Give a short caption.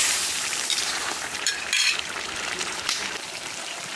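Fish and potato curry sizzling in a pan just after the fish go in, stirred, with a few sharp knocks of the utensil against the pan.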